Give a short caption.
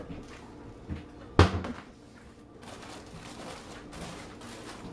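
Kitchen handling sounds: a few light knocks.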